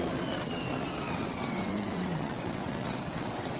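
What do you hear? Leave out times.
City buses' engines running at a kerbside stop and rising in pitch as they pull away, with passing traffic.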